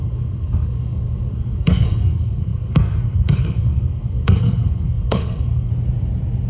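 A basketball dribbled and bouncing on a hardwood gym floor: five or six single bounces at uneven intervals, over a steady low hum.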